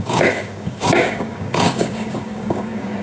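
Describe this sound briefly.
Kitchen knife slicing an onion on a wooden cutting board.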